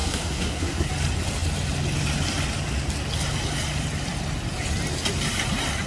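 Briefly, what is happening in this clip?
An engine idling steadily with a low hum, under a haze of outdoor water and wind noise.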